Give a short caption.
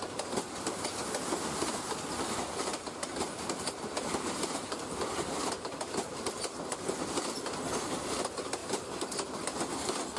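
Bangladesh Railway passenger coaches rolling past close by: a continuous rumble with a quick clatter of wheels over the rail joints.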